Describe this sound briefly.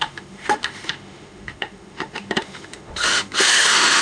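Cordless drill running in three short bursts.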